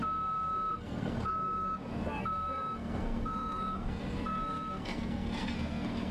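Backup alarm of a Case TR310 compact track loader beeping as it reverses, about one steady tone per second, pausing briefly and starting again near the end. The loader's engine runs steadily underneath.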